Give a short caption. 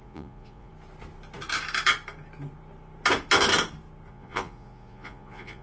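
A metal screwdriver clicking and scraping against a chrome shower valve trim plate as a screw is worked, with scattered light ticks and three longer scrapes.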